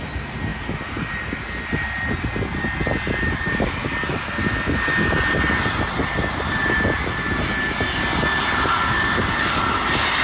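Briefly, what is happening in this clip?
Twin-engine jet airliner on landing approach passing low overhead.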